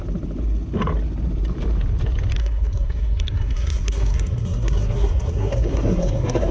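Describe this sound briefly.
Aerotow launch of a hang glider: wind rushing over the microphone and the launch cart rattling over rough dirt as the glider is pulled up to takeoff speed, with the tow plane's engine running at full power ahead.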